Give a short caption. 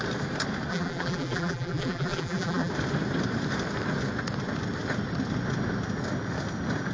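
Car driving on a snow- and slush-covered road, heard from inside the cabin: steady tyre and road noise with the engine running.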